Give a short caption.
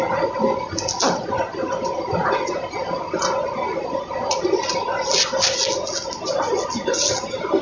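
Candy front-loading washing machine working a load of wet laundry: clothes squelching and water splashing in the drum in irregular bursts, over a steady hum.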